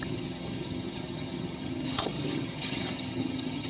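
A plastic wiffle ball bat hitting a wiffle ball: one sharp crack about two seconds in, with a smaller click right after it, over a steady low hum.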